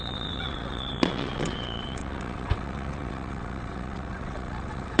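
Fireworks display: a whistling shell's whistle falls slowly in pitch over the first two seconds, with sharp bangs from shell bursts about a second in, near three seconds, and a pair near the end.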